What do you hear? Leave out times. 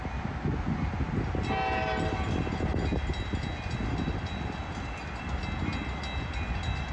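Horn of an approaching GE AC44C6M-led freight train, sounded for a grade crossing.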